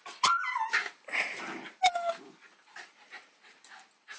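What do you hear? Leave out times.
Two miniature schnauzers play-fighting, with short yips and whines and sharp scuffling clicks.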